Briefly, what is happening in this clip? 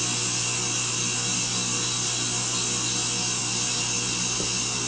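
A boosted recording of a steady noise played back through a laptop's add-on speaker: an unchanging low hum with several steady tones over a hiss. It is the noise said to come into the house from the neighbours' side.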